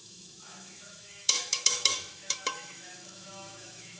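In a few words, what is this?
pot and spoon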